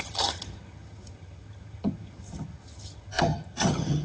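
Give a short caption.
Handling clatter of a metal test plate at the bench clamps.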